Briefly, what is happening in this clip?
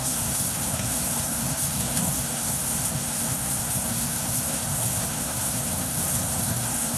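Salmon fillets sizzling in a frying pan, a steady hiss over a steady low hum.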